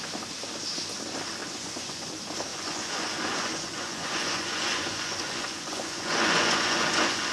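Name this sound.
rain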